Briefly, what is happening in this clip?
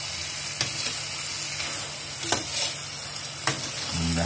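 Shrimp and onions sizzling in an enamelled wok, with the spatula scraping and knocking against the pan as they are stirred.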